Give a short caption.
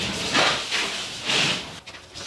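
Plasterboard sheets being handled and stacked on a concrete floor: irregular knocks, taps and scrapes.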